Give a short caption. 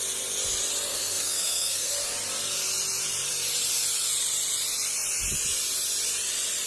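StarQ W3 electric pressure washer running steadily, its motor and pump humming under a loud hiss of spray as it pushes thick foam out through a foam cannon.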